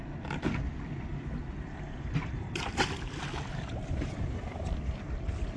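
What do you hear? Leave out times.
Splashing and sloshing as a large jack is lowered over a boat's side and held by the tail in the water, over a steady wash of water and wind. Several sharp splashes stand out.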